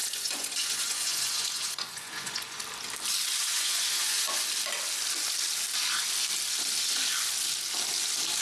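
Boiled amla (Indian gooseberry) pieces sizzling as they go into hot oil with spluttered mustard seeds and turmeric, stirred with a steel ladle. The sizzle grows louder about three seconds in and stays steady.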